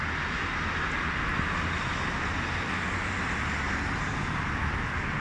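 Steady low engine rumble under an even traffic-like hiss, with no distinct events.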